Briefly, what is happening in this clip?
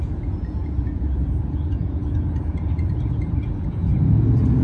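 Street traffic.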